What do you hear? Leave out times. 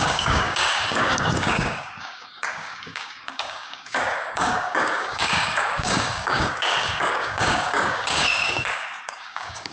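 Table tennis rally, topspin against topspin: the ball is struck by rubber-faced bats, one of them fitted with the Chinese Young Shine Blue rubber, and bounces on the table in a quick run of alternating clicks.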